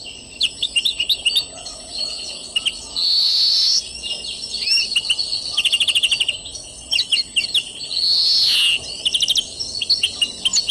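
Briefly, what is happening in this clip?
European greenfinch singing: fast twittering trills and chirps, broken several times by long, drawn-out buzzy notes.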